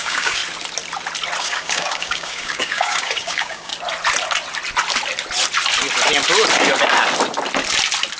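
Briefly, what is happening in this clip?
Water splashing and sloshing in a shallow vinyl kiddie pool as a Boston terrier wades through it and paws at the pool's soft wall, spilling water over the rim.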